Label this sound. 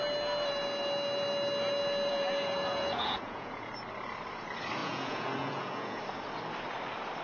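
vehicle horn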